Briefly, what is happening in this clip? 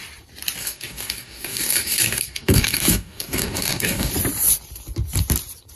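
A vinyl LP being handled and put away in its paper and plastic sleeves: rustling and crinkling, with a few handling knocks.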